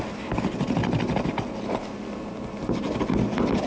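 Small plastic rolling pin rubbed and pressed over thin gum paste on a JEM scroll cutter, cutting the paste against the cutter's edges: irregular light knocks and scrapes in two spells, the loudest near the end.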